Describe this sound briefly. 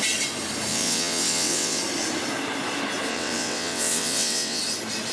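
Double-stack intermodal freight cars rolling past at speed: a steady, loud rumble of steel wheels on rail, with a high-pitched wheel squeal that comes and goes.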